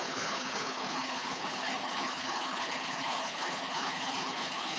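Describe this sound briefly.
Flood-water pump unit running steadily: an even engine drone with a constant hum under a rushing hiss.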